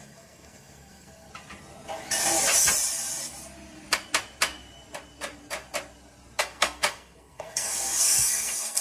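Two hissing bursts of spray, each about a second long, one about two seconds in and another about seven and a half seconds in, with a run of about a dozen sharp clicks between them.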